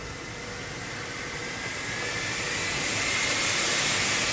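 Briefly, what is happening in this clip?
A B-52H's eight TF33 turbofan jet engines heard from inside the cockpit at high power.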